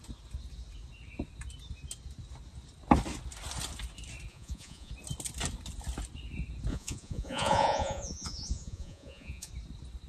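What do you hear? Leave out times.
Small wood campfire crackling.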